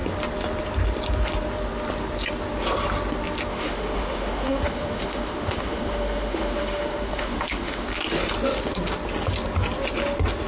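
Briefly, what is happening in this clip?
Close-miked chewing and biting of soft boiled pork belly and rice: irregular short clicks and smacks from the mouth.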